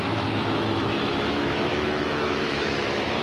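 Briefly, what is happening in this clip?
Speedway motorcycles' single-cylinder 500 cc methanol engines running hard in a race, a steady loud drone as the bikes are powered through a bend.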